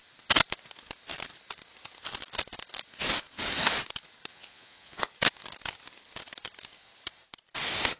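Drill driving screws into wooden shelf boards in short bursts, the last near the end, among scattered clicks and knocks of handling the wood and the stepladder.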